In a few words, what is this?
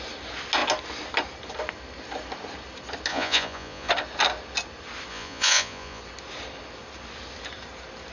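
milling machine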